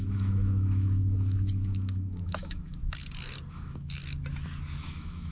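Small spinning reel on an ice-fishing rod being cranked under load as a fish is reeled up through the ice hole: a steady mechanical whir, stronger in the first couple of seconds. Two short raspy bursts come about three and four seconds in.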